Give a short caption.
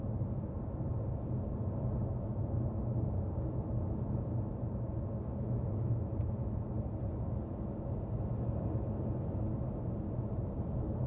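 A car driving at highway speed on an interstate: steady, low tyre rumble and road noise with an engine drone, unbroken throughout.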